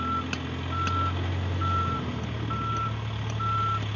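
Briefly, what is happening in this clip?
CASE backhoe loader's diesel engine running.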